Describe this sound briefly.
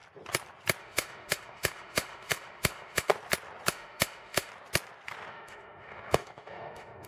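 Semi-automatic 9mm M31 Suomi carbine fired in quick single shots.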